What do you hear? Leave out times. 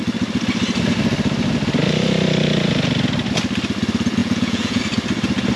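Pit bike engine running in low gear over rocks, the revs rising and falling with short throttle blips.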